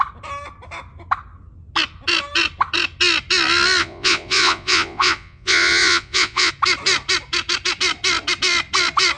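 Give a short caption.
Helmeted guineafowl alarm-calling.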